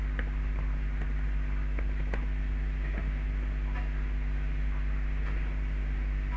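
Steady electrical mains hum with a few faint, scattered keyboard key clicks.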